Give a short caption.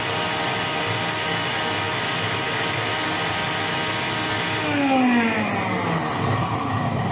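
Ninja blender motor, just repaired, running an automatic preset program with an empty jar.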